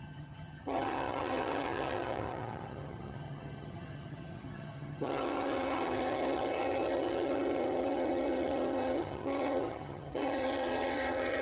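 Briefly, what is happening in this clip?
Union Pacific SD70ACe 8440's raised-letter Nathan K5LA five-chime air horn sounding the grade-crossing pattern: long, long, short, long. The train's low rumble runs underneath as it approaches the crossing.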